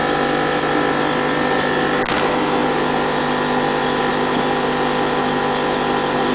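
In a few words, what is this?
aquarium pump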